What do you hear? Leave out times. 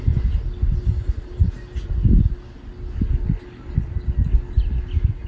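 A few faint bird chirps over low, irregular rumbling and a faint steady hum.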